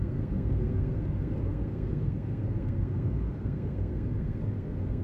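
Steady low rumble of a car driving along a paved road, heard from inside the cabin: engine and tyre noise with no sudden events.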